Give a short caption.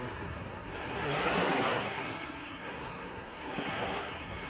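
Small sea waves breaking and washing up a pebble shore.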